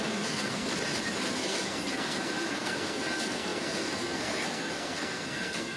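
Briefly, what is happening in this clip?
Intermodal freight train's trailer and container cars rolling fast past a grade crossing: a steady rumble with the clatter of wheels over rail joints, while the crossing bell rings.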